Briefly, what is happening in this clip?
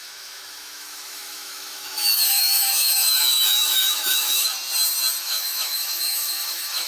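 Milwaukee cordless grinder with a metal-cleaning attachment running against the sheet steel of a VW Beetle engine's fan shroud, stripping it to bare metal ready for TIG welding. It goes in several long runs with short pauses between them, its high whine wavering as it works.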